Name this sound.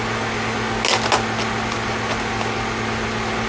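paint tubes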